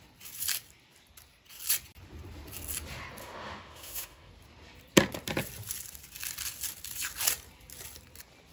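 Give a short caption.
Dry, papery onion skins being peeled and scraped off with a knife: scattered crackling, tearing and small clicks.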